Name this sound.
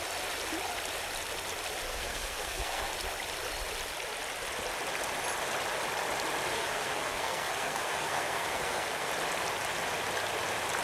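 river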